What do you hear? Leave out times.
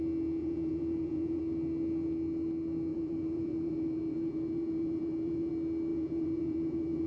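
A jet airliner's turbofan engine heard from inside the cabin, from a window seat beside it, in flight: a steady loud roar with a constant droning hum.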